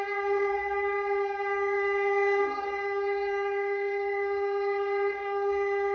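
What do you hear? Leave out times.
Hardanger fiddle in klokkestille tuning (A-D-F#-E, pitched up to B) holding one long bowed note that stays steady in pitch, with the bow renewed a few times along the way.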